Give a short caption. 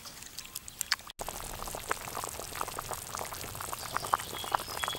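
A pot of black-chicken soup boiling hard, with dense, irregular bubbling pops.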